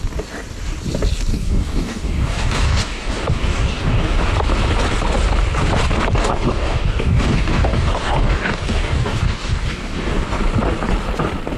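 Wind rushing over the microphone of a mountain biker's camera while riding, with a rumble that rises and falls and frequent short knocks and rattles from the bike running over rough trail.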